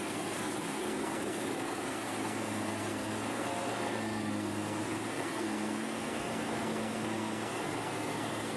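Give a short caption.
Zoomlion EH100 rice combine harvester running steadily as it cuts and threshes rice, its engine drone mixed with the clatter of the machinery.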